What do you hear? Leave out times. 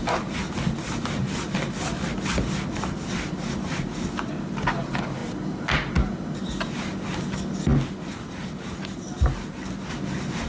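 Wooden rolling pin rolling naan dough on a floured plastic board: a soft, steady rubbing as the pin rolls back and forth, with scattered sharp knocks as the pin meets the board.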